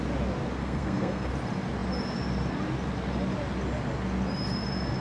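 Steady low rumble and hiss of outdoor noise, with faint chatter from a waiting crowd.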